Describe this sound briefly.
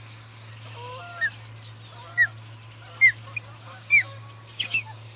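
Wild birds calling outdoors.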